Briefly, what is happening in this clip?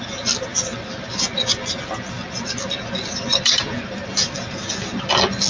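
Paper strips crinkling and rustling as hands fold and weave them into a four-strand braid.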